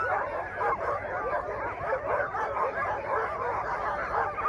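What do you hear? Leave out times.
Many harnessed sled dogs yipping, yelping and barking together in a dense, unbroken chorus: the excited clamour of a team straining to run at a race start.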